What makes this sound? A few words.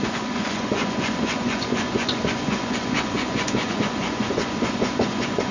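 marker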